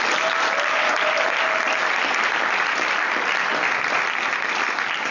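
Audience applauding, a dense steady clapping from a full hall that begins to die down near the end.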